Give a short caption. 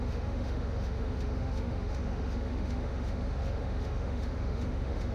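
Mobile crane's diesel engine running steadily, a loud, even drone with no change in pitch.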